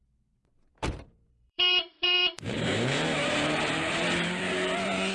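A car door shuts with a thunk, and the car horn beeps twice, briefly. Then the car's engine starts, its note rising, and runs loudly.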